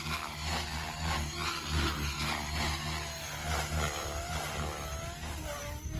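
Radio-controlled 3D helicopter in flight: its rotor sets up a steady low hum, with whines that rise and fall in pitch as it manoeuvres.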